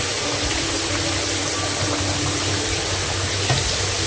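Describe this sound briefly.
Potatoes frying in hot oil in a pan: a steady sizzle, with a few faint clicks.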